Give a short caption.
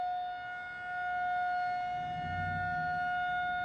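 Federal Signal 2001-SRNB single-tone chopper siren sounding a steady Alert signal.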